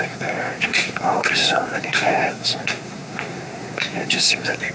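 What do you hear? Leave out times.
Close-miked whispering voice, breathy and without pitch.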